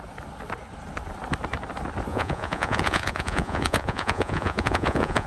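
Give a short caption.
Road rumble and wind buffeting on the microphone from a moving car.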